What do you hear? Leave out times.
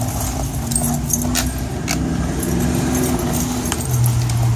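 Two dogs play-wrestling on leashes.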